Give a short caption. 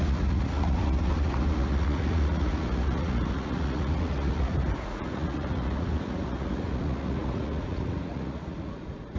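City street ambience.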